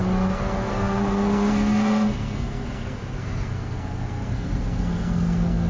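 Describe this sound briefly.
Porsche race car's engine heard from inside the cockpit, accelerating hard.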